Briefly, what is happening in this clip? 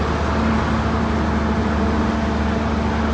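Container freight train wagons rolling past on the rails: a steady rumble and rattle of wheels on track, with a faint steady whine.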